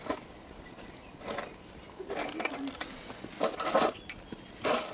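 A steel bowl clinking against a steel kadhai, with small splashes, as dry Maggi noodle cakes are dropped into boiling gravy. The sounds come in short, sharp bursts about once a second.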